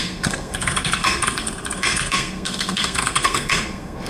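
Typing on a computer keyboard: an uneven run of quick key clicks.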